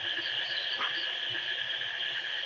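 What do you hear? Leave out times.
Steady chorus of insects.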